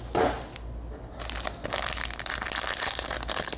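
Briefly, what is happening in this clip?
Foil trading-card pack wrappers crinkling and crackling as the packs are handled and torn open.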